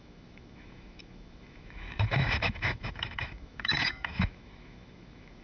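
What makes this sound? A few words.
scraping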